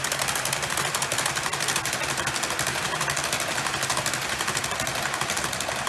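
HO-scale brass model trains running on the layout's metal track, led by an Endo E353 series limited-express model passing close by: a fast, steady clatter of wheel clicks over a low hum.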